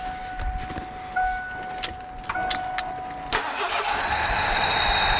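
1987 Ford F-150's V8 being started. The starter cranks with a steady whine for about three and a half seconds, then the engine catches and runs. It has two cylinders (7 and 8) misfiring, and cylinder 8's injector is unplugged for a noid-light pulse test.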